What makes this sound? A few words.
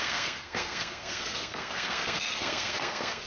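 curtains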